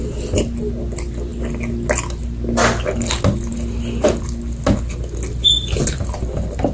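A person biting and chewing a slice of pizza: faint, irregular clicks and crunches of eating.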